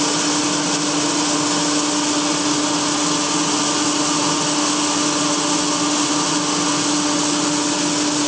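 A grain machine running steadily with a constant hum, and grain pouring from its chute with a steady hiss.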